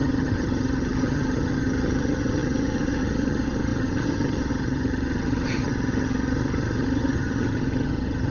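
Suzuki DR650's single-cylinder four-stroke engine running steadily under way, with a brief dip in revs about seven seconds in.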